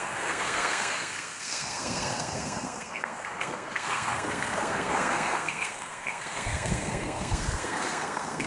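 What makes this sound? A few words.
ocean surf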